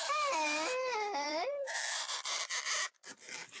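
Latex modelling balloons squeaking and rubbing as a felt-tip marker is drawn across them, with one long wavering squeal in the middle.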